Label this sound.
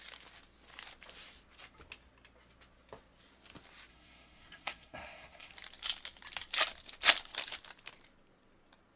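card pack wrapper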